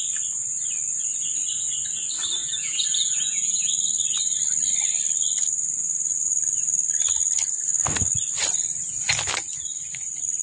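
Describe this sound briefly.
A steady, high-pitched insect drone runs throughout.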